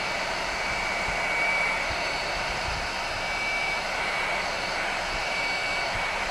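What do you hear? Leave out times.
Heat gun blowing hot air steadily, a continuous rush of air with a high motor whine, while it shrinks non-slip heat shrink tubing onto a handle.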